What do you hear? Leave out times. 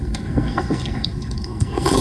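A person chewing a mouthful of fish close to the microphone, with soft wet mouth sounds and a few sharp clicks.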